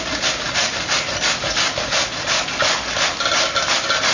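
Fresh cabbage grated on a stainless steel grater: quick, even rasping strokes that stop shortly before the end.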